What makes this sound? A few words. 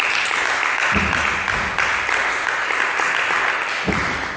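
applause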